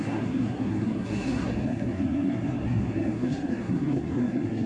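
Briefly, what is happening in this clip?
Siemens B80 light-rail car heard from inside, running on the track and slowing into a station: a steady low rumble of wheels and running gear with a faint high whine and occasional clicks.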